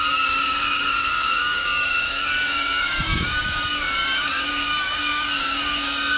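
DJI Avata FPV drone in flight: the high whine of its ducted propellers, the pitch wavering up and down as the motors speed up and slow down. A dull thump comes about three seconds in.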